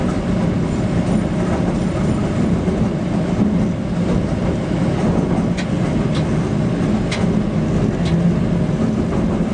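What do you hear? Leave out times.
Diesel engine of a 1948 GE 25-ton locomotive running steadily as the locomotive rolls slowly over rough, overgrown track, heard from inside the cab. Scattered clicks and rattles from the wheels and cab sound above the engine's drone.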